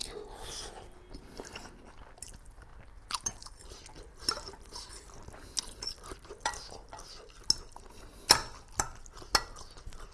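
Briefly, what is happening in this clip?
Close-miked eating of spicy noodles with butter garlic prawns.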